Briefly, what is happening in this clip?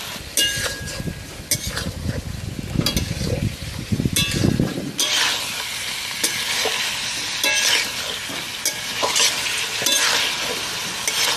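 Goat lung and potato kofta frying in masala in a metal kadai, sizzling, while a metal spatula stirs them with repeated scraping clicks against the pan.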